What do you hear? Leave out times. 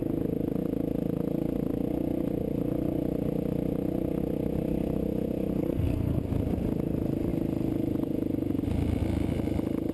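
Dirt bike engine running loud and steady, heard from a camera mounted on the bike, with gravel scraping and clattering under the tyres.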